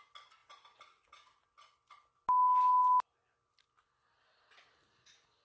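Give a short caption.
Censor bleep.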